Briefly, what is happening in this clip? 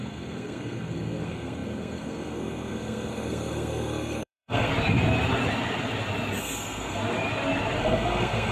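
Hino 500 FM 260 TI truck's turbo diesel engine running under load on a steep climb, with a whine that rises and falls.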